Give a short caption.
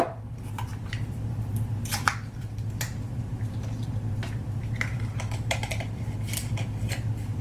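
Clicks, knocks and light clinks of hair-product containers being handled, a jar and a spray bottle, over a steady low hum.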